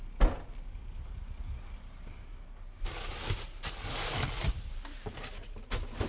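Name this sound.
plastic bag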